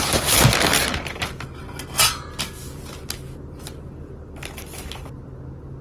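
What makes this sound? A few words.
paper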